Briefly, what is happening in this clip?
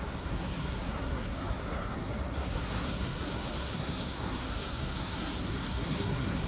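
Steady street traffic noise, a continuous low rumble.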